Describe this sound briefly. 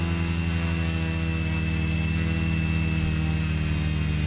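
Multirotor drone's motors and propellers whining steadily in flight.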